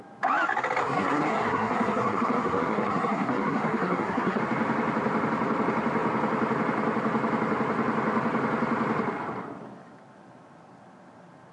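A 1993 Lexus LS400's 4.0-litre V8 cranked briefly, catching under half a second in, idling with an even rhythmic beat for about nine seconds, then switched off and running down. The owner calls this a noise that it is not running right, and tags it as engine knock.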